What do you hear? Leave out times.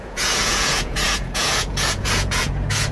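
Hand rubbing strokes cleaning around the magneto spindle of a British Seagull Forty Plus outboard, with the coil removed.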